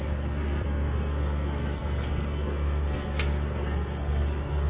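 Steady low hum, with a single faint click about three and a half seconds in.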